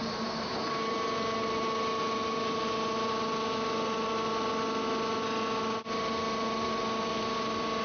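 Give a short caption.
Hydraulically driven Lewmar captive winch running on its test rig under a full-working-load pull.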